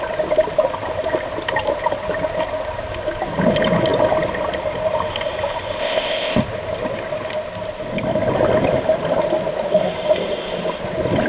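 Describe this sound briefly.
Scuba diver breathing through a regulator underwater.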